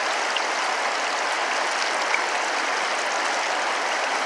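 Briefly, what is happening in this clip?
Steady rushing hiss of fast-flowing water running over rocks.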